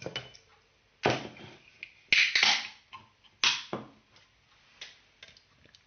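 Clattering and knocking of objects being handled on a bench: a run of short knocks and scrapes, the loudest a sharp crack about two seconds in with a brief rushing noise after it, then a few faint ticks.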